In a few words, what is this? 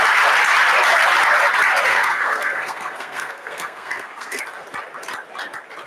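applause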